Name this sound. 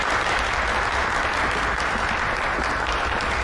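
applause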